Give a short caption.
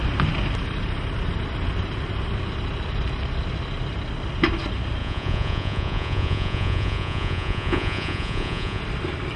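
A Skoda Yeti's engine running low and steady as the SUV crawls over aluminium driving ramps, with occasional metallic knocks from the ramps under the wheels.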